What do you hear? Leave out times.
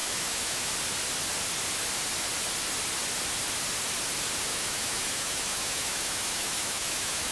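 Loud, steady white noise: an even hiss spread across all frequencies that does not change.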